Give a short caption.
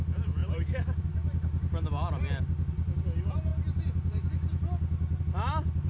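A vehicle engine running steadily, a low rumble with a rapid, even pulse, with voices talking over it.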